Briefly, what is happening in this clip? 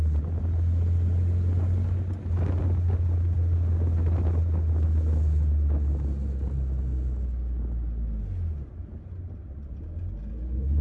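Chevrolet S10 pickup's stock four-cylinder engine pulling hard at wide-open throttle, rising in pitch through two gears with a sudden drop at each shift of the manual gearbox.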